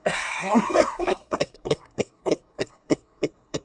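A man's drawn-out vocal exclamation, breaking into a run of short, sharp laughing pulses, about three to four a second.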